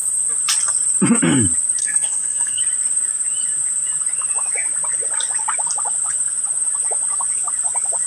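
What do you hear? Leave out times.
Steady high-pitched drone of crickets.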